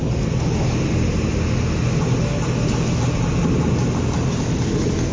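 A loud, steady machine-like hum and rumble with a hiss over it, unchanging throughout, with no shots standing out.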